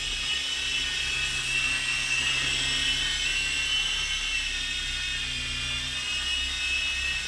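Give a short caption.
Blade mCX2 ultra micro coaxial RC helicopter flying: a high whine from its two micro coreless motors and rotors, its pitch wavering as the throttle changes.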